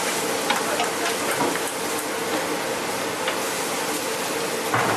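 Chili-flake oil and soy sauce sizzling in a wok, a steady hiss with small crackling pops. About five seconds in, liquid poured from a jug splashes into the pan and gives a louder burst.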